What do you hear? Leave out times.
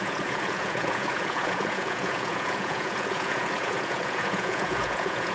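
Shallow rocky stream, water spilling over a small drop between boulders and running over stones, in a steady, even rush.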